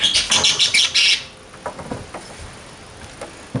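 A small pet parrot giving a quick run of short, scratchy chirps over the first second and a half, followed by a few faint clicks.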